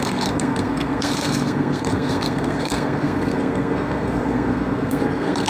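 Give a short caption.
A person eating fruit: chewing with scattered small clicks and crunches, over a steady low hum.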